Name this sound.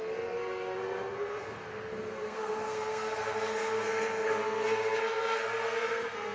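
racing motorcycle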